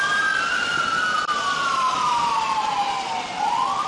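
Police car siren on a slow wail: the tone peaks near the start, falls steadily for about three seconds, then starts rising again near the end.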